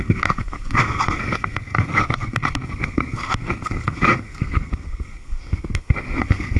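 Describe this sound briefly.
Gloved hands and boots scuffing and knocking on bare rock while scrambling up a slab, with many irregular sharp clicks and a low rumble of gear and clothing rubbing against the body-mounted camera.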